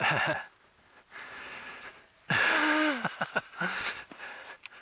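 A person's breathy vocal sounds: short gasps and breaths, then about halfway through a louder drawn-out exclamation whose pitch falls, with a few sharp clicks just after it and near the end.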